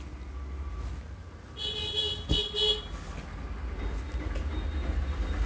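A vehicle horn sounds for about a second midway, over a low rumble that builds toward the end. A few sharp knocks come near the start and during the horn.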